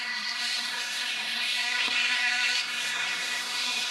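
Snowmobile engine running at steady revs, holding one even pitch, with a single sharp click about two seconds in.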